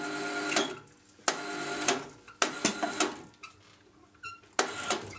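Hoist motor run in about five short stop-start bursts, each under a second and starting with a sharp clack, with a steady whine, lifting a strapped engine on its pallet.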